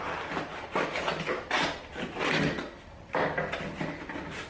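Cardboard packaging being handled to unpack a pot: a box's flaps and inner cardboard insert being pulled and rubbed, giving a run of rustles and scrapes, several of them sharp.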